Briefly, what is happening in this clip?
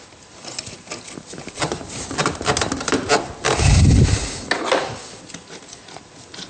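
Snorkel pipe and couplings being handled and fitted together: scattered clicks and rubbing.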